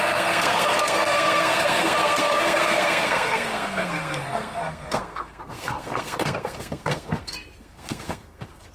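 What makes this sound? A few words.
garden shredder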